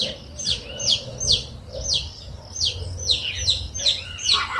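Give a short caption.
Wild birds chirping.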